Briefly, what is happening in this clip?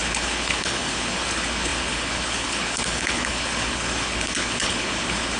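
Foil lid being peeled back and handled on a small plastic cup of jelly gouache.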